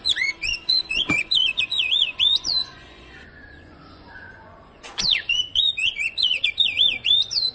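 Oriental magpie-robin (kacer) singing: two bursts of rapid, looping whistled notes, each about two and a half seconds long, with a pause of about two seconds between them.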